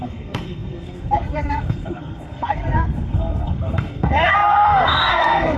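Volleyball being struck twice, sharp single hits about half a second in and again about four seconds in, over spectator chatter. Then the crowd breaks into loud overlapping shouting near the end.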